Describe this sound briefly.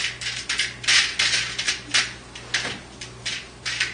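Irregular clicks and light rattles of small hard parts being handled, as loose screws and laptop pieces are picked up, sorted and set down on a table.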